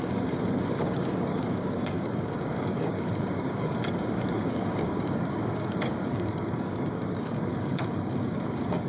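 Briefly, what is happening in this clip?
Inside a moving car on a rain-wet road: a steady rush of tyre and rain noise.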